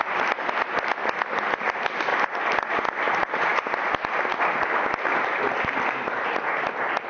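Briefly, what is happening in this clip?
Audience applauding: many people clapping steadily, a dense patter of claps.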